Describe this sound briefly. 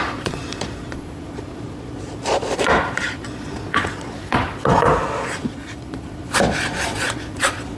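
Chef's knife chopping soft boiled eggplant on a bamboo cutting board.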